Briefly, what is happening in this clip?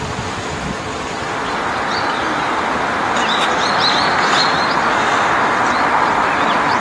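Outdoor ambience.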